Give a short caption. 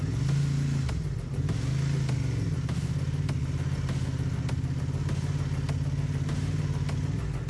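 Parallel-twin adventure motorcycle engine running under way off-road, the revs rising and falling repeatedly as the throttle is worked. Frequent knocks and rattles run under it.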